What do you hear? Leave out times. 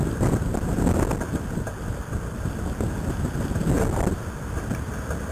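Strong gusty wind buffeting the microphone: a loud, uneven low rumble that swells and dips with the gusts. Road traffic runs behind it.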